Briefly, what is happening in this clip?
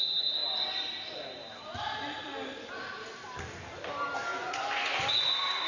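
Volleyball being played on a gym floor: the ball is struck several times with thuds that echo in the hall, over voices calling and talking.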